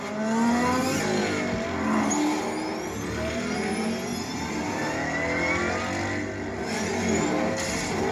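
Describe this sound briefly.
A movie's car-race soundtrack played through the TV and small desktop speakers and heard in the room: many engines revving and passing at once, their pitches rising and falling over one another.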